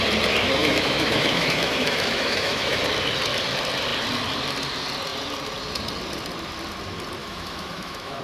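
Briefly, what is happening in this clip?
H0-scale model electric locomotive and passenger coaches running along layout track.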